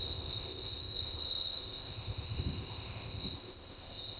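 Metrolink commuter train's bi-level coaches rolling past, their wheels squealing in a high, wavering whine over a steady low rumble.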